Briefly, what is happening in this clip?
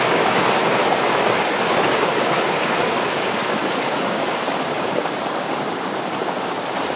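Rockfall from a collapsing mountain cliff.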